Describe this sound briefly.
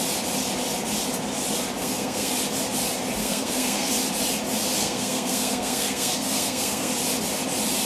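Whiteboard eraser wiping marker off a whiteboard in quick, repeated back-and-forth strokes, faint and scratchy.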